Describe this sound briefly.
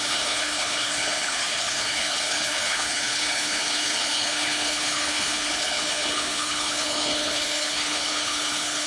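A CNC router spindle runs steadily while its bit mills grooves into a wooden door panel. It makes a constant hum under a steady high hiss.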